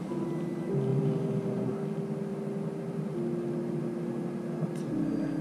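A steady low engine drone whose pitch steps up and down a few times, with a short click near the start.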